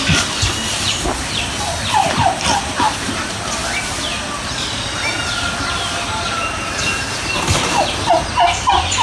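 A bird calling in two rapid runs of short, repeated notes: a brief run about a quarter of the way in and a longer one near the end. Fainter chirps sound behind it.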